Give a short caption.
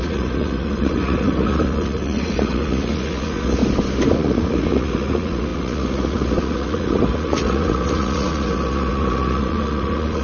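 JCB 3DX backhoe loader's diesel engine running steadily as it digs wet clay and swings it into a tractor trolley, with a few sharp knocks along the way.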